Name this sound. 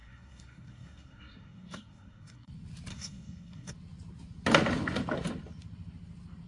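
tool strikes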